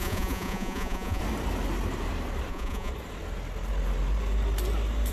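City street traffic: a steady hum of car engines and road noise, with a low rumble that grows louder in the second half.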